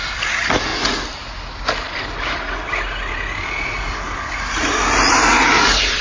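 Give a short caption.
Electric RC car motor whining, its pitch rising and falling as the car speeds up and slows.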